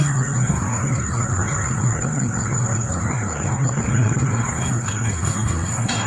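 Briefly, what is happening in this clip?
Forest ambience: a steady, unbroken high-pitched insect drone.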